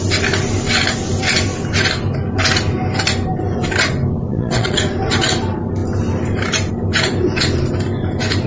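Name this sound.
knife scraping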